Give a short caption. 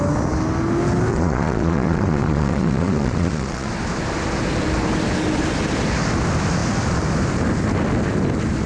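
Kawasaki ZX-6R 636's inline-four engine under way, heard over heavy wind rush.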